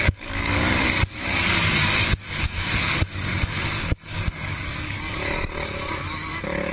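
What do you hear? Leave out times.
Motocross bike engine revving hard, heard from the bike, its pitch rising and falling with the throttle and cutting out sharply for an instant about a dozen times. Wind noise runs over it throughout.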